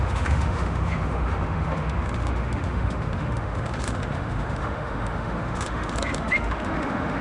Morlaix, France - Ducks
Ducks eating in the water, some cars, Zoom H6
12 August 2016